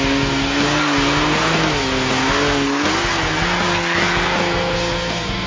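Off-road 4WD truck engine revving, its pitch rising and falling repeatedly.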